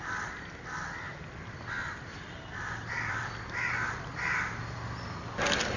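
Crows cawing over and over, about two caws a second, the caws louder around the middle. Shortly before the end a loud rough noise cuts in.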